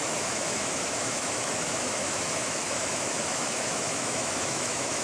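River water pouring over a low weir and rushing through shallow rapids: a steady, even rush of water.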